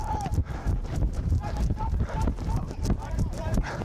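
Irregular knocking and rumbling noise at the microphone, with a few brief distant shouts from rugby players in open play.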